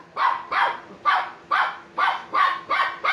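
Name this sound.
dog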